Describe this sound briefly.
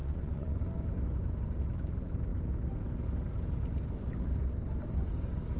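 Fishing boat's engine running steadily: a continuous low rumble with a faint steady hum above it.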